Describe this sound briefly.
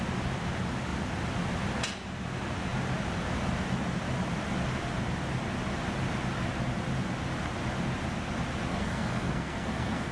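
Steady roar of glass-factory furnaces and ventilation blowers, with a low hum under a broad rushing noise.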